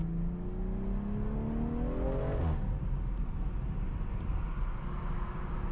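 BMW M340i's turbocharged 3.0-litre inline-six, stage 2 tuned with a catless downpipe, pulling hard with its note rising steadily for about three seconds. The note breaks off with a short sharp crack, like an upshift, and is followed by steady road and wind noise as the car cruises.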